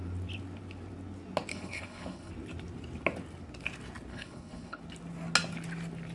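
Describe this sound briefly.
Wooden spoon stirring and folding potato salad in a glass mixing bowl, with several sharp knocks at irregular intervals as the spoon strikes the side of the bowl.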